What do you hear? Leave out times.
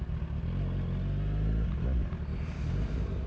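Kawasaki Z1000's inline-four engine running at low speed as the motorcycle rolls slowly along.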